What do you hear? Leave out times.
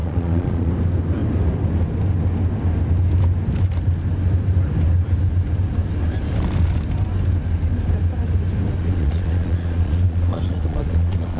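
Steady low rumble of an Airbus A380 cabin as the aircraft taxis after landing, engine and airflow noise heard from inside at a window seat.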